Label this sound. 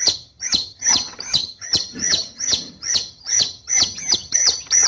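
chick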